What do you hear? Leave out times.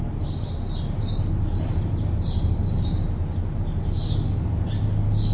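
Small birds chirping.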